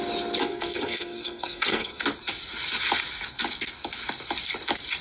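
Irregular light clicks and taps, with one sharper knock about two seconds in.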